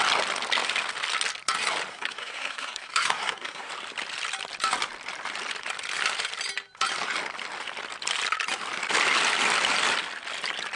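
Whole snails in their shells being stir-fried in a large wok, stirred with a metal spatula: a dense clatter of shells clinking against each other and the pan, mixed with sizzling. It comes in bouts of stirring, with brief pauses about 1.5, 2.5 and 6.5 seconds in.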